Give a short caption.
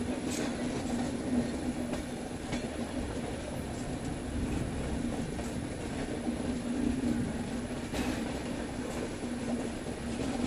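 Express passenger train running around a curve, heard from an open coach door: a steady rumble of wheels on the rails with a low hum, and occasional clacks over the rail joints.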